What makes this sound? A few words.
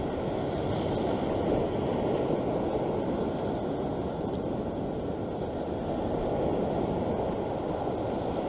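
wind and surf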